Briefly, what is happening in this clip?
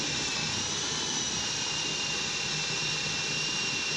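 Corded electric drill running steadily under load as a 5/8-inch bit bores through a wooden table leg and its frame.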